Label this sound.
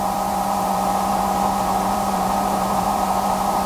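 intercom hum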